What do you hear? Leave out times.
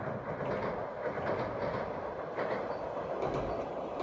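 JR Kyushu 817 series electric train crossing a steel girder railway bridge: a rumble with wheels clacking over the rail joints.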